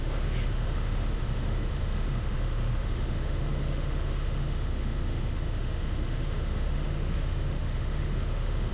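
Yamaha Wolverine X2 side-by-side's parallel-twin engine idling steadily, heard from inside the cab while the machine sits stopped at the start line.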